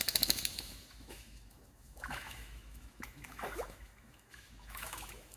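A duck splashing on the pond: a quick run of about a dozen splashy beats right at the start, then a few separate lighter splashes as it moves and dives.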